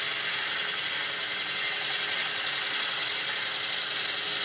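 1-inch Colt Forstner bit on an extension, fed from the lathe tailstock, boring into the end grain of a spinning walnut blank: a steady, loud, hissing cutting noise.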